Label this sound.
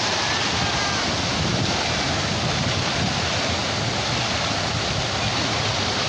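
rapids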